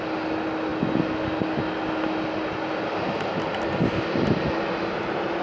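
Boeing 747-400F's four jet engines running at low power as it rolls out after landing: a steady rush of engine noise with a steady hum, and a few short thumps about a second in and again around four seconds in.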